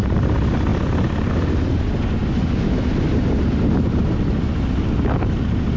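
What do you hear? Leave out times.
Steady, loud low rumble of a vehicle on the move, with wind noise on the microphone.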